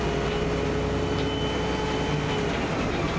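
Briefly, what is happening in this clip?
Karosa B961E articulated city bus heard from inside the passenger cabin while driving: the engine and drivetrain whine rises in pitch and drops back several times, as in accelerating through gear changes.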